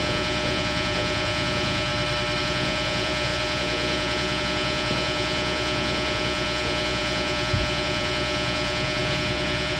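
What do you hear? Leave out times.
Steady electrical hum with a faint constant hiss, unchanging throughout; crayon strokes do not stand out above it.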